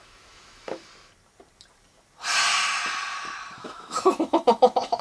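A woman breathing in the smell of a ripe jackfruit held to her nose: a faint sniff, then about two and a half seconds in a long, loud breath that fades over a second and a half.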